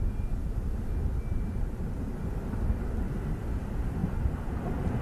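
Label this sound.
train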